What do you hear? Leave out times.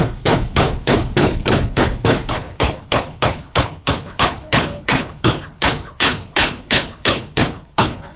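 Steel hammer striking a board on a wooden door frame.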